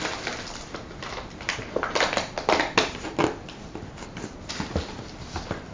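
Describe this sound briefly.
A cardboard box and the cat-food packets inside it rustling and crinkling in irregular bursts with scattered clicks and crackles, as a cat rummages with its head in the box.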